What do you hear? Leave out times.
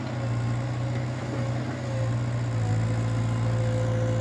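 Kobelco SK03 excavator's diesel engine running steadily as the machine works the soil, with a wavering higher tone over the low engine note.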